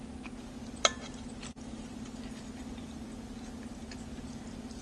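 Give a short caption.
A few sharp clicks of a metal fork against a ceramic plate while eating a spinach salad.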